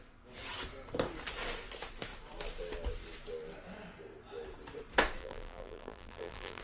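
Cardboard trading-card hobby box being handled and its lid opened, with a few light clicks and one sharp knock about four and a half seconds in. A faint voice murmurs underneath.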